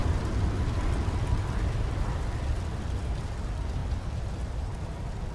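Aftermath of a large explosion: a deep rumble and hiss slowly dying away.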